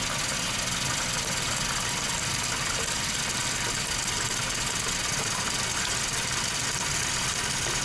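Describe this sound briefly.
A bathroom tap running steadily into a sink.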